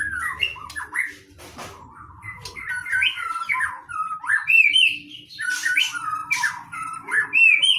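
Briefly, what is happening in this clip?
White-rumped shama (murai batu) singing.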